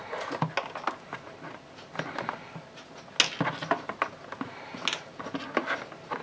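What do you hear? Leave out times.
Hand-work handling sounds of leather craft: irregular rustling, scraping and small clicks.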